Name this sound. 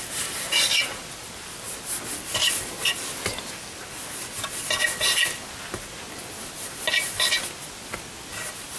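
kitchen knife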